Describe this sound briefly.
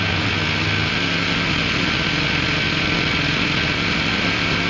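Small gas engine of a Groundhog HD99 post hole auger running steadily under load while the auger drills a post hole.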